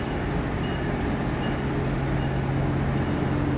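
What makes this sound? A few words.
train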